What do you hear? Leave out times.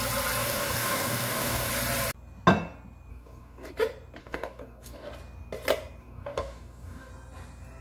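Kitchen tap running into the sink as a cauliflower is washed.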